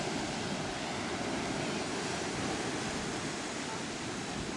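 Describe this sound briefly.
Small sea waves breaking and washing up on a sandy beach, a steady rush of surf.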